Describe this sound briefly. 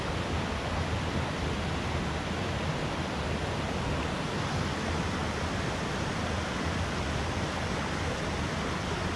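Small waterfalls splashing into a pool and a shallow stream running over gravel.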